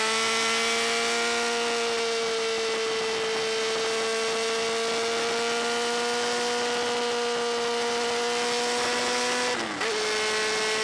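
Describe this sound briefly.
Sport motorcycle engine running hard at speed.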